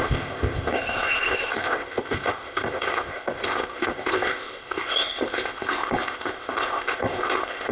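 Electric hand mixer beating eggs into creamed butter for a cake batter in a bowl, its beaters knocking and clattering irregularly against the bowl's sides. There is a brief high whine about half a second in.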